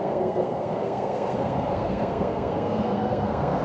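Keikyu New 1000 series electric train pulling out of the platform, cars running past with a steady rumble of wheels on rail.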